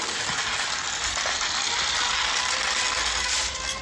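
Toy remote-control jeep's small electric motor and plastic gears whirring as it drives over floor tiles, loudest in the middle.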